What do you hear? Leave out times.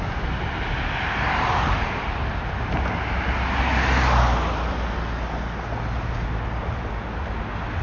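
Road traffic on a multi-lane road: cars passing close by one after another, their tyre and engine noise swelling and fading.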